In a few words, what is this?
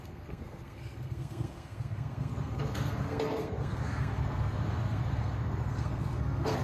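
car exhaust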